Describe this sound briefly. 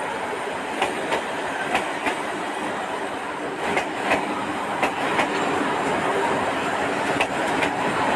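Passenger coaches of a train rolling past at close range: a steady rolling rumble of steel wheels on rail, with sharp clacks at irregular intervals as the wheels cross rail joints.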